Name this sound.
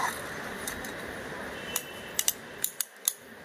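plastic toy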